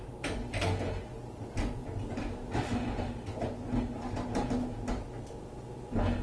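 Irregular knocks, clicks and clatter of honey frames being handled in and around a metal honey extractor, with one sharper knock about six seconds in.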